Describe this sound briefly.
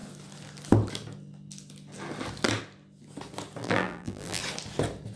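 A cardboard shipping box being opened by hand: packing tape slit with a blade and torn, and cardboard flaps and an inner box scraped and pulled out, in a series of sharp rips and knocks.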